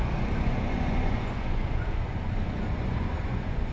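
Motorcycle engine running steadily at low city speed, a continuous low hum with road and traffic noise around it.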